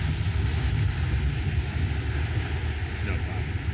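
Wind buffeting a handheld camera's microphone outdoors: a rough, fluttering low rumble.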